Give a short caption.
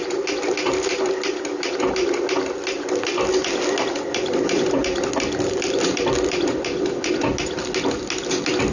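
Singer Model 66 treadle sewing machine running steadily, its mechanism giving a fast, even clatter of clicks over a steady hum.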